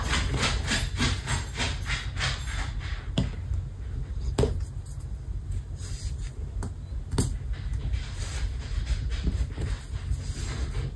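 Soft clicks and taps of a diamond-painting drill pen picking resin drills from a plastic tray and pressing them onto the sticky canvas, a quick run of about three or four taps a second at first, then a few separate sharper clicks. A faint steady hum runs underneath.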